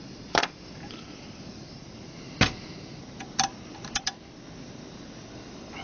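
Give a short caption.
Liquid poured from a metal flask into a small cooking pot, in a few separate pours.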